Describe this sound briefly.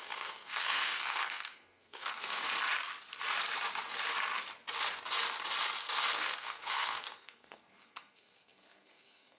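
A hand stirring and scooping through a plastic tray heaped with loose steel screws and nails: a dense metallic jingling clatter in three long runs.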